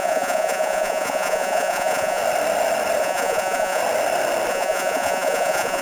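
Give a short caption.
Amateur-radio moonbounce receiver audio: steady receiver hiss, strongest in a narrow mid-pitched band, as the station listens for the weak echo of the other station's reply.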